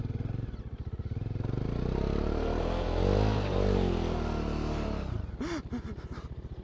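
Motorcycle engine running with a steady putter, revving up to a peak about halfway through and then dropping back.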